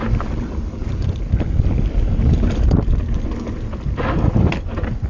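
Wind buffeting the camera microphone at speed, over the rumble of mountain-bike tyres on a dirt trail, with the bike rattling and clattering over bumps several times.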